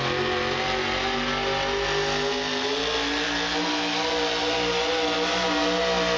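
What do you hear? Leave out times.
Pickup truck engine at high revs under heavy load as it drags a weight-transfer pulling sled.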